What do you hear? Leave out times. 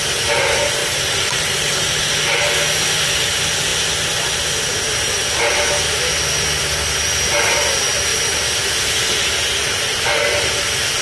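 Robert Dollar Co. No. 3 steam locomotive standing with steam up.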